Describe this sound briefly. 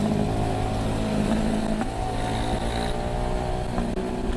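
Small single-cylinder four-stroke engine of a Yamaha Vega Force Fi 115 underbone motorcycle heard from on board while riding, its pitch rising and falling several times as the throttle is opened and eased off. Wind rumbles on the microphone underneath.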